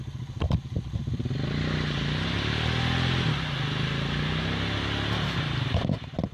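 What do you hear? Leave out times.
Honda Rancher 350 ATV's single-cylinder engine revving hard and dropping back toward idle again and again as the stuck quad tries to pull free of the mud and water. Sharp clattering knocks come a few times.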